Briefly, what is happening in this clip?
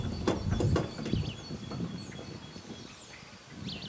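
Small birds chirping with short gliding calls over uneven low rumbling.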